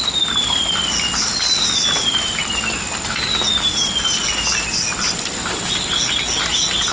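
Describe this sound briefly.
Golden-bellied gerygone singing: three long, thin whistles, each sliding slowly downward in pitch. Behind them run a steady faint high tone and small repeated chips.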